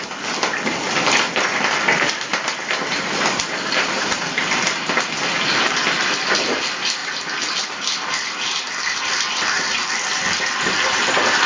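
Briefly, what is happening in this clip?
Bacon strips sizzling in hot oil in a frying pan: a steady crackling hiss that grows slightly louder as more strips are laid in.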